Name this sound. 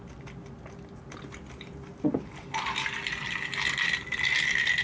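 pouring drink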